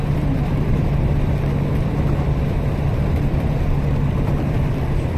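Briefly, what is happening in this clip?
Bus engine running at cruising speed with a steady low drone and road noise, heard from inside the bus.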